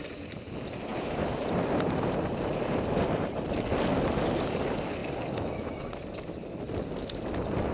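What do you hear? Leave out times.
NS Bikes Soda mountain bike rolling fast down a dirt flow trail: a steady rush of tyres on loose dirt, with rattling from the bike and wind buffeting the microphone.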